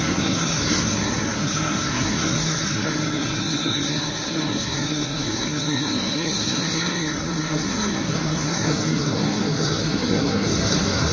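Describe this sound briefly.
Steady drone of an Ilyushin Il-18's four turboprop engines heard inside the passenger cabin in flight: a low hum under a broad rush, with a high whine that drifts slowly in pitch.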